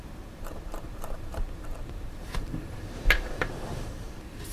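Steel tweezers clicking against a tiny watch movement and its holder: a run of faint ticks, then a few sharper clicks with the loudest about three seconds in, and a brief rustle near the end.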